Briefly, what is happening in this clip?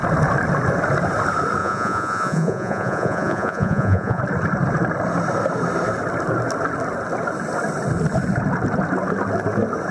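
Scuba diver's regulator breathing recorded underwater: a continuous muffled rush of water and bubbles.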